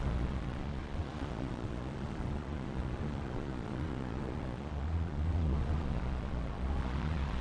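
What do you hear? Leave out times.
Sea surf washing onto a sandy, rocky beach, a steady wash, with wind buffeting the microphone in a low rumble.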